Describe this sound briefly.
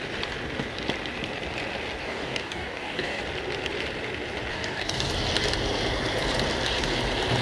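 00 gauge model trains running on the layout track: a steady rolling noise of motors and wheels on rail.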